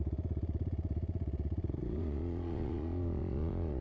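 Suzuki RMX450Z dirt bike's single-cylinder four-stroke engine chugging along at low revs with distinct firing pulses. About two seconds in the throttle opens: the revs rise, then drop back near the end.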